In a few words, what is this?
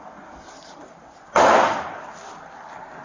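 gunshot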